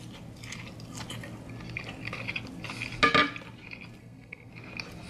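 A ceramic plate being handled with small clinks and scrapes while a bite of chicken tender is chewed. A sharper, louder clink comes a little past halfway, over a low steady hum.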